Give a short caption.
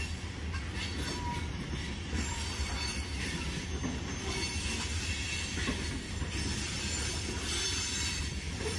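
Covered hopper cars of a freight grain train rolling past: a steady, continuous rumble of steel wheels on rail, with wheel squeal.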